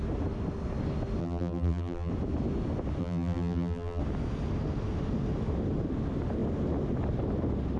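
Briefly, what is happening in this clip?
Passenger ferry under way: a steady rush of engine, water and wind buffeting the microphone, with a faint whine that rises slowly in pitch.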